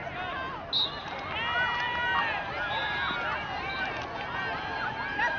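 Many overlapping voices of players and sideline spectators shouting and calling to one another, none of the words clear, with one longer held shout about one and a half seconds in.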